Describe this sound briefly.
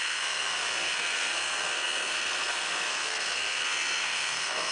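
Steady, loud hiss of steam from Feather River No. 3, a Shay geared steam locomotive, standing on the track.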